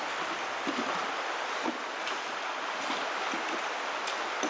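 Shallow stream running over rocks: a steady, even rushing of water, with a few faint short knocks.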